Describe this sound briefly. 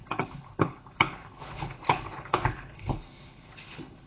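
Irregular light clicks and taps of kitchen utensils against a stainless steel cooking pot, about a dozen spread out.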